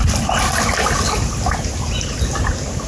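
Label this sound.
water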